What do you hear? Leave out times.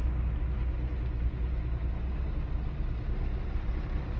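Diesel engines of heavy trucks in a slow-moving queue, running as they crawl past close by with a steady low rumble.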